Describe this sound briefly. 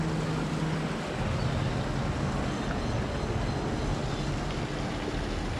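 Steady road traffic noise.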